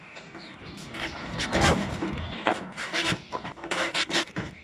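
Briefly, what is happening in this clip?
Short bursts of scraping, rubbing and knocking from the steel boot lid of a classic Mini as it is worked at its hinges and swung shut against the body to check its fit.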